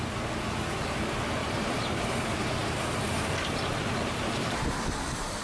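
Wind buffeting the microphone over a steady low rumble that eases about four and a half seconds in.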